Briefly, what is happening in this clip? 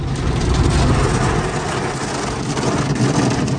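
Automatic car wash spraying water against a truck's windshield and windows, heard from inside the cabin as a loud, even rush.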